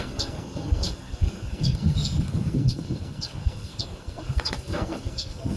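Irregular light metallic clinks and scrapes of pliers and a brake-shoe scrap knocking against a small metal crucible. Birds chirp in the background.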